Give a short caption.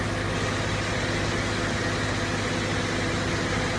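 Vacuum tanker truck's engine and vacuum pump running at a steady drone over a constant hiss, pumping out a grease separator.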